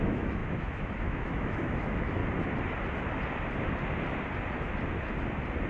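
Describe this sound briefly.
Steady rumbling wind noise buffeting a small camera microphone on an open surf beach, mixed with the wash of breaking waves.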